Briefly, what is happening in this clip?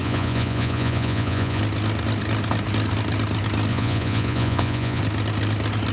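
Rolls-Royce Merlin V12 aero engine running steadily at a constant speed through its open exhaust stubs, driving its propeller.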